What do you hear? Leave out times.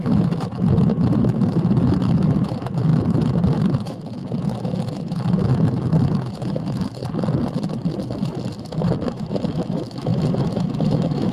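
Wind buffeting an action camera's microphone on a road bicycle riding at about 40 km/h, with tyre noise on asphalt.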